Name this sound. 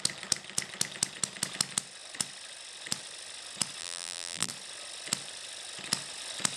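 model engine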